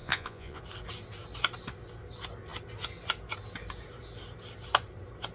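Paper and cardstock being handled during crafting: scattered rustles and light taps, with one sharper click about five seconds in, over a low steady hum.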